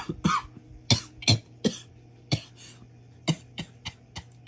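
Crunchy tortilla-style protein chips being bitten and chewed close to the microphone. A string of sharp, irregular crunches is loudest in the first two seconds, then fainter and more spaced out.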